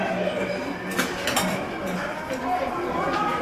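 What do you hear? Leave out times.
Kitchen utensils clinking and knocking now and then.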